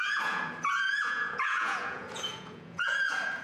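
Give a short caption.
A Dutch shepherd puppy barking at a bite pillow during bite training: about five sharp, high-pitched barks and yips in quick bursts, with a short pause before the last one.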